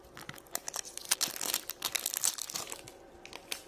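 Printed wrapper being torn and peeled off a plastic toy surprise egg: a run of irregular crinkling crackles, thickest in the middle.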